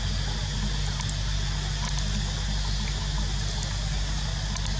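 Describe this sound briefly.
Steady background hiss with a low hum, broken by a few faint short clicks.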